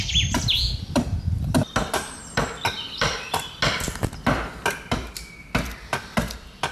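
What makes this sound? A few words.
adze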